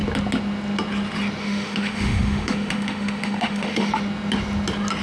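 Metal spoon stirring a thick mustard-and-ketchup sauce in a ceramic bowl, clinking and scraping against the bowl in irregular taps.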